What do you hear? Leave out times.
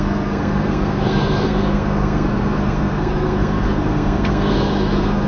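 Steady low electrical hum over background noise.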